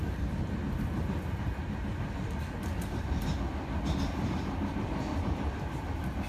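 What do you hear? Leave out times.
Osaka Metro Midosuji Line subway train running through the tunnel between stations, heard from inside the car: a steady low rumble of wheels on rail and running gear.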